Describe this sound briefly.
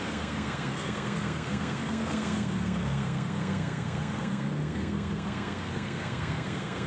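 Loud steady background noise with a low hum.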